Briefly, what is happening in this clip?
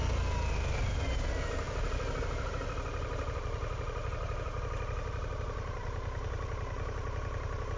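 Liquid-cooled Revolution Max 1250 V-twin of a 2021 Harley-Davidson Pan America Special through its stock muffler, heard from the rider's seat.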